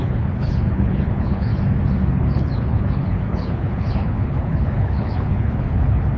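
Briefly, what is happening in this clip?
Outdoor ambience: a steady low rumble with small birds chirping, about a dozen short high notes that each drop quickly in pitch.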